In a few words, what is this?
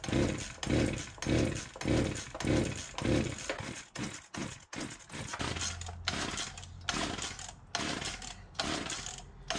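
chainsaw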